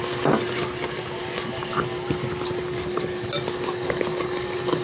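Stand mixer running with a faint steady hum while its beater works chopped pecans into cookie dough, with scattered small clicks and knocks, one sharper one a little after three seconds in.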